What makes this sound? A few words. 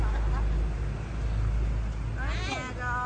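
engine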